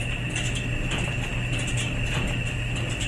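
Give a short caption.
Electric clothes dryer running: a steady motor hum with a thin high whine over it, and frequent light, irregular clicks.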